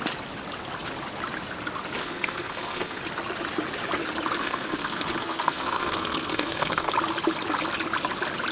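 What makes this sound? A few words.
stream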